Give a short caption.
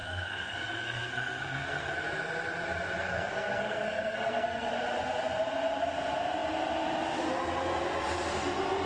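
JR East E233 series 2000 subseries electric train starting away from the platform.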